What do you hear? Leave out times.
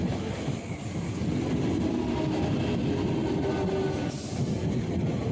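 An Eastern Railway EMU local train passing close at speed: a loud, steady rumble and clatter of wheels on rails as the coaches go by.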